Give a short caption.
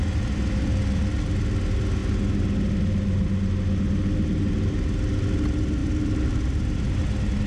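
Harley-Davidson Road King's V-twin engine running while the motorcycle is ridden along the road, a steady low engine note that shifts a little in pitch as the speed changes.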